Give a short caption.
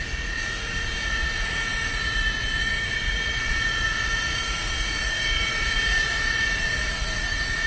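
WLtoys V911 micro RC helicopter hovering: the steady high whine of its small electric motors and rotors, the pitch wavering slightly as the throttle shifts, over a low rumble of light wind.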